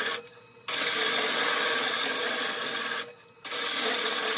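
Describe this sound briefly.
A lathe tool cutting into the hard ash wood inside a spinning bowl blank, a loud rasping scrape.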